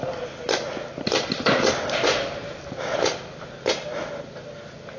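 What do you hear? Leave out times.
Paintball markers firing: sharp pops, spaced irregularly in ones and short strings.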